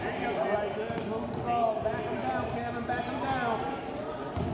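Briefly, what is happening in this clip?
A basketball bouncing on a hardwood gym floor, under steady overlapping chatter from players and spectators.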